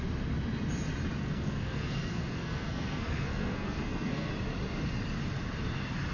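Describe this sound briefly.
Florida East Coast Railway intermodal freight train, double-stack container cars and trailer flatcars, rolling past: loud, steady noise of steel wheels running on the rails.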